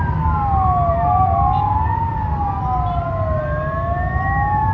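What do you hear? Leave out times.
Two emergency-vehicle sirens wailing at once, each rising and falling slowly and out of step with the other, over a steady rumble of street traffic.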